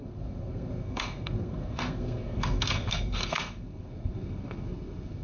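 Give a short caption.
Sharp metallic clicks of an AREX Rex Zero 1 T pistol's action worked by hand with the magazine out, as the trigger and its reset are checked.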